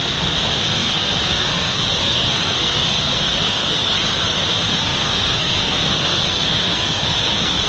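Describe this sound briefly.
Whitewater rushing steadily through a river rapid and play hole, a constant churning hiss of water.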